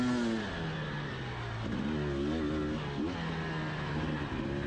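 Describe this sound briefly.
Husqvarna TE300i two-stroke single-cylinder dirt bike engine being ridden.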